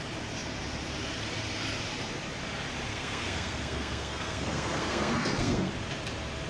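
Steady low rumble of a van's engine idling amid street noise, with a single loud thump about five and a half seconds in.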